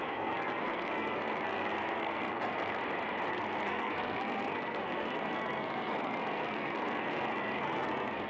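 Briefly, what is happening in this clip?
Steam hissing steadily from boiler pipes and fittings, a constant rush that does not let up.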